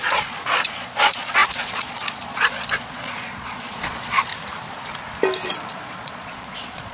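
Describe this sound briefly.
A chocolate Labrador-type dog panting close by in short, quick breaths.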